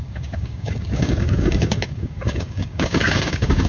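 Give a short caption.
Red junglefowl rooster clucking, among two spells of rustling noise.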